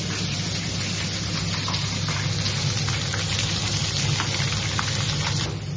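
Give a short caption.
Turmeric and garlic paste sizzling hard in hot oil in a kadai, with a few light spoon clicks.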